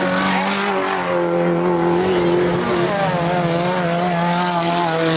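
Several small race cars on a dirt track, their engines running at high revs. Overlapping engine notes rise and fall as the cars accelerate and lift through the bend.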